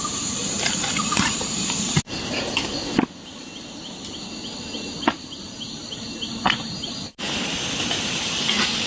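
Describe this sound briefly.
Fallen forest fruit being picked up from dry leaf litter and dropped into a plastic basket: rustling and many short, sharp knocks and clicks. A steady high buzz of insects runs underneath.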